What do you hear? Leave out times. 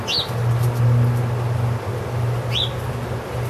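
Sparrows chirping in the background.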